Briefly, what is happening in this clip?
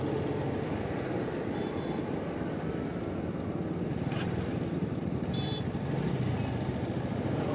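Road traffic around a two-wheeler at a signal, picked up by a phone mic inside the rider's helmet: a steady rumble of motorbike, scooter and auto-rickshaw engines under a rush of noise.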